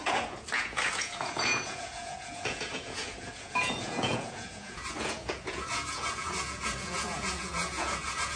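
Heavy steel chain and hand tools clinking and clanking against the car's steel frame as a frame-straightening pull is rigged. There are several sharp metal knocks in the first two seconds and again about four seconds in, then lighter clatter.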